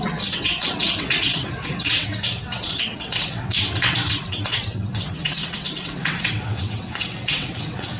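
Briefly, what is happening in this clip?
Rain falling.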